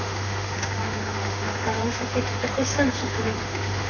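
A pot of meat and potato stew bubbling at a steady boil, with voices talking in the background.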